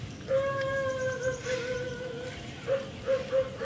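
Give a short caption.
Baby macaque calling.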